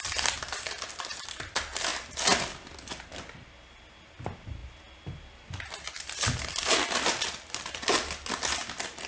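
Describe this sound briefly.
2021 Bowman Draft baseball cards being flipped through and dealt onto piles on a table.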